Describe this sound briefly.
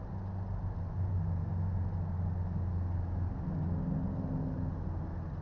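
A stationary car's engine idling: a steady low hum with no changes in speed.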